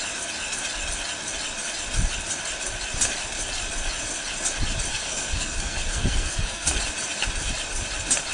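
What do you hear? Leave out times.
Heat gun blowing hot air steadily into a metal bowl of roasting coffee beans, with the beans rattling and scraping against the bowl as a spoon stirs them continuously.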